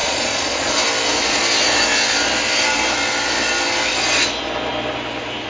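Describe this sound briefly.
Table saw running and ripping two thin wood strips, one after the other.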